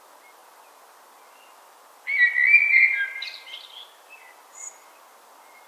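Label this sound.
blackbird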